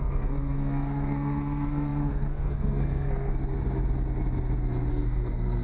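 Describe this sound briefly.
Mazda RX-7's bridge-ported 12A two-rotor rotary engine running under load while driving, heard from inside the cabin. The engine note climbs in pitch through each gear and drops back at the shifts, several times over.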